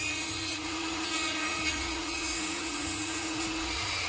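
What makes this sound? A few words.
rotary tool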